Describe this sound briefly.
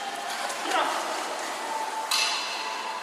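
Indistinct voices echoing in a large indoor riding hall.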